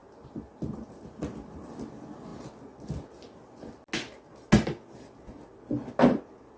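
Cardboard shipping box being opened by hand: light scraping and rustling at the taped seam, then three sharp cracks as the flaps are pulled free, the first about halfway through.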